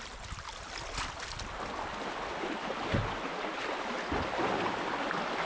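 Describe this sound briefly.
Fast, shallow creek water rushing steadily around a wading person's legs and a canoe being lined through a swift.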